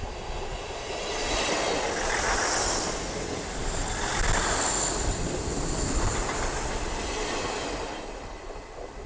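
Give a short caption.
South West Trains diesel multiple unit running past close by, its engine and wheel-on-rail noise building, peaking and fading.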